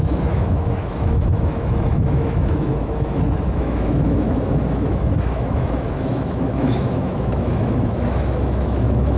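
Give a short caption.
Steady high-pitched chorus of summer insects.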